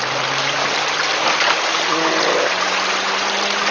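Shallow water rushing over a low stone ledge and rocks, a steady hiss, with one brief sharp knock about one and a half seconds in.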